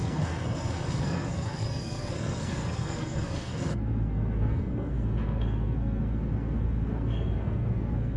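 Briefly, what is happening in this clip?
Hot-water pressure washer running, its jet hissing against an excavator's cab and bodywork, the hiss swelling and fading as the wand sweeps.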